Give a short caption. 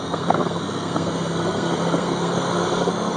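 Polaris ATV engine running while riding on a dirt trail, with wind rushing over the microphone.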